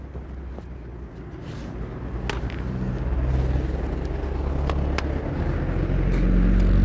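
Road traffic: a motor vehicle approaching, its low rumble growing steadily louder to a low engine hum near the end, with a few sharp clicks scattered through.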